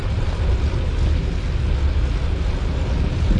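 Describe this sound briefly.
Steady wind rush and low rumble on the microphone of a camera moving along a path.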